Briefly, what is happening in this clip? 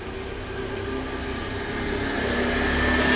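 Motor vehicle engine running, swelling and easing.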